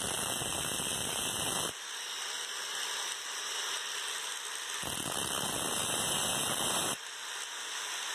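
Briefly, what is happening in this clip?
Grinder's abrasive cutting disc grinding through the copper shell of a refrigerator filter drier.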